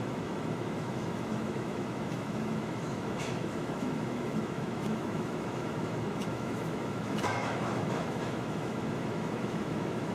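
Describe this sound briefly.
Steady machine drone of commercial kitchen ventilation or refrigeration, with a faint even hum. A few small clicks come from hands handling rice and fish.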